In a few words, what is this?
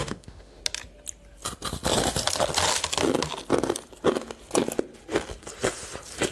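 ice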